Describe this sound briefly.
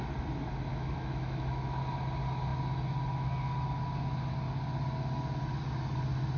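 Norfolk Southern manifest freight train rolling past: a steady rumble of rail cars on the track.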